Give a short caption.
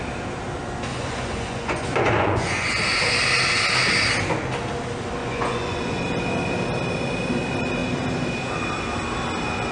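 Hurco VM-1 CNC vertical machining center running under power.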